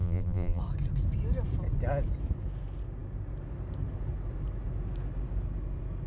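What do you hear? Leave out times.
Steady low rumble of a car driving slowly, heard from inside the cabin, with intermittent low voices.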